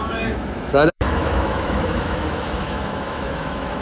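A man's voice briefly in the first second, then a steady rushing noise from a large outdoor gas ring burner running under a cooking pot.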